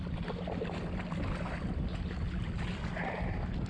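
Yamaha FXHO WaveRunner's engine idling with a steady low hum, under wind buffeting the microphone and water slapping and splashing around the hull.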